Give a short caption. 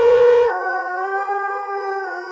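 A saluki and a borzoi howling together, long drawn-out howls that overlap and slide slightly in pitch, breaking off and starting up again several times.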